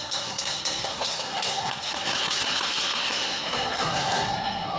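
Airsoft guns firing nearby: irregular sharp cracks and BB hits, with a quick rapid run of shots in the middle.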